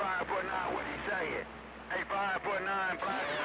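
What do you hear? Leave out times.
CB radio receiving many distant skip stations at once on the 11-metre band: garbled, overlapping voices through the radio's speaker, with drawn-out heterodyne tones from clashing carriers.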